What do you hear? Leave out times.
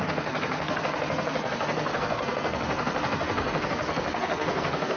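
Helicopter rotor blades chopping rapidly and steadily with the engine running, heard from inside the cabin as it comes in to land on its pad.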